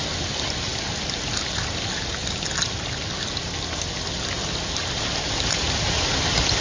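Fingers handling a broken eggshell and a small crab, giving a few light clicks and taps, over a faint steady hiss of background noise.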